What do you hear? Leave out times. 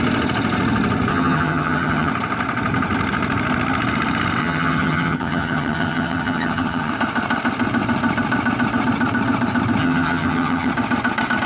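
Single-cylinder diesel engine of a Kubota ZT155 two-wheel walking tractor running with a fast, even chug while its drive wheel works in deep, sticky mud.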